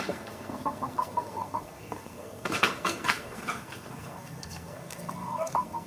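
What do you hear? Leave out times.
A metal spoon clinking and scraping against a ceramic bowl of noodles.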